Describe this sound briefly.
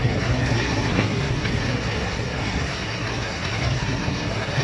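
A distant aircraft passing high overhead, heard as a steady, even rumble.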